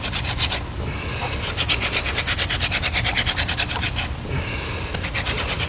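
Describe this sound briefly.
Hand-drill friction fire: a dog fennel spindle twirled back and forth between gloved palms, grinding into a sabal palm hearth board with a fast rasping rub.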